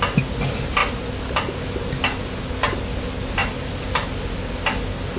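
Even, regular ticking, about three ticks every two seconds, over a steady low hum.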